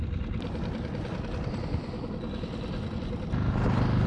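Small outboard motor running steadily as the skiff cruises under way, with water rushing along the hull. It gets a little louder near the end.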